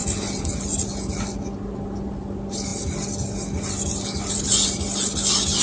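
Light sharpening passes of an SG2 steel kitchen-knife blade on a soaked NanoHone 1000-grit water stone: faint, soft scraping strokes that pause briefly about two seconds in and grow more audible from about four and a half seconds in. A steady low hum runs underneath.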